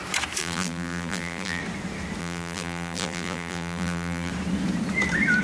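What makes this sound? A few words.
cane stalks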